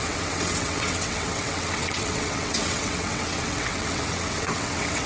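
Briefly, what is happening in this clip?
Vegetable soup boiling in a large aluminium pot with a steady hiss, as a spoon stirs it and clinks lightly against the pot a few times.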